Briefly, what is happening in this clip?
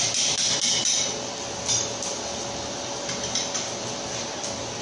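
A hot steel bar being bent into a scroll at a stump-mounted bending jig: irregular metallic clanks and clinks as the bar and bending tools knock against the steel, in clusters, over a steady hum.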